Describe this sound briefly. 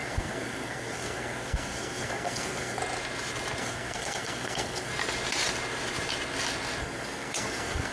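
Thin gold foil paper being folded and creased by hand: scattered sharp crinkles and snaps over a steady faint background hiss.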